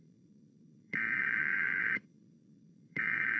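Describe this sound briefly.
Emergency Alert System tones broadcast over radio.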